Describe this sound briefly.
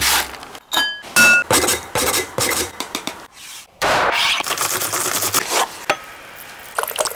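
A run of kitchen food-prep sounds.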